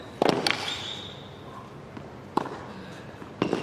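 Tennis ball struck by racket during a point: a sharp pop about half a second in and another about two and a half seconds in, with the court otherwise quiet between them.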